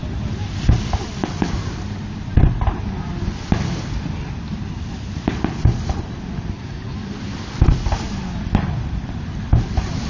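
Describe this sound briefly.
Aerial fireworks shells bursting: a string of about twenty sharp bangs at irregular intervals, some loud, others lighter, sometimes two or three in quick succession.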